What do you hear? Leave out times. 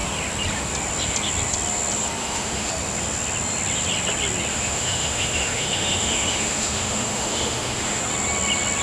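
Outdoor natural ambience.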